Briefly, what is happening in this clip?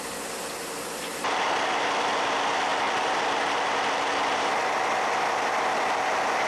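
DB class 215 diesel-hydraulic locomotive engine running at idle with a steady hum.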